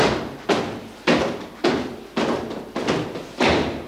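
Slow, heavy footsteps on a wooden staircase: a steady run of thuds, about two a second, each with a short echo.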